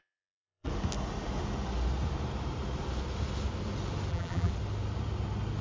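Storm rain and wind cut off abruptly; after a moment of silence comes a steady low rumble of a motor vehicle running, heard from inside it, with a hiss over it.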